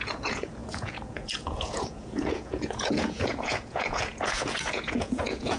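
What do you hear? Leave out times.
Close-miked chewing of mouthfuls of yukhoe bibimbap and napa cabbage kimchi, a dense run of short sharp crunches and mouth clicks with no pause longer than a moment.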